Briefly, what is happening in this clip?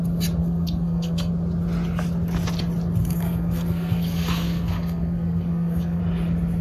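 Cat nibbling and chewing at a potted rose's leaves and stems: a scatter of small irregular clicks and rustles. A steady low hum runs underneath.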